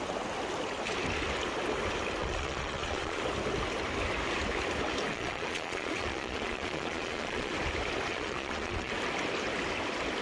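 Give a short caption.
River water running steadily.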